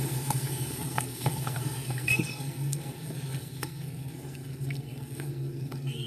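Silicone spatula stirring yogurt into tomato masala frying in oil in a metal pot: a soft sizzle with scattered light scrapes and taps. A steady low hum runs underneath.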